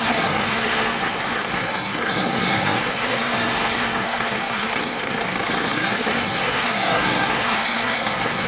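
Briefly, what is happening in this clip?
VW Polo 1.2 three-cylinder petrol engine (code CGPB) idling steadily.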